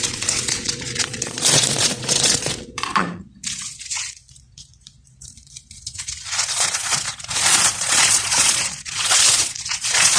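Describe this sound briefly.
Plastic zipper bag and cling-film wrap crinkling and rustling in irregular bursts as they are handled and pressed flat.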